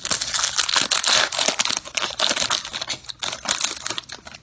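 An Upper Deck MVP hockey card pack's foil wrapper being torn open and crinkled in the hands: a dense crackle that stops about half a second before the end.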